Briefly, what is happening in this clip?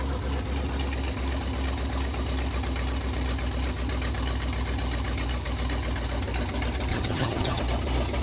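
1962 Ford C750 cabover's 332 Y-block V8 idling steadily, just fired up while still cold.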